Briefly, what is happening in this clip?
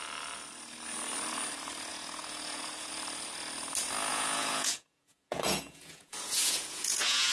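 A few sharp clicks.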